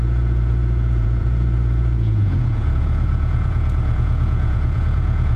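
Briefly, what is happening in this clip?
An engine idling steadily.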